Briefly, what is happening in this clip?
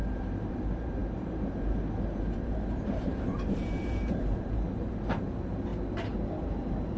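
Electric train running along the line: a heavy low rumble of wheels on rail with a steady whine that rises slightly in pitch.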